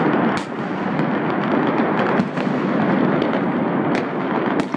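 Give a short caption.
Fireworks and firecrackers going off all over the city at once: a continuous dense crackle with many sharper bangs scattered through it, none letting up.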